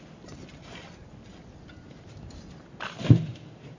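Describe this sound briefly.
Light scattered scrapes and footsteps on dirt.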